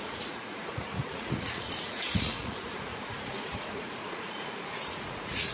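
Clear plastic wrapping bag crinkling and rustling in short bursts as a projector is pulled out of it, with a few soft knocks from handling.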